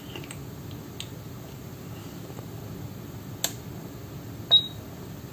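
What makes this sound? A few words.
buzzer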